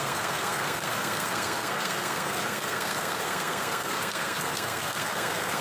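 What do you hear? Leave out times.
Steady rain falling on a lane covered in standing water and on roadside plants: an even hiss with fine scattered drop splashes throughout.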